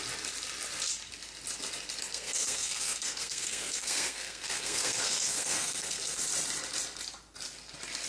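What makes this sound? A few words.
pouring peas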